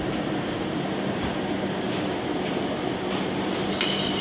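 Steady noise of kitchen ventilation running, with a constant low hum. About four seconds in, one short clink.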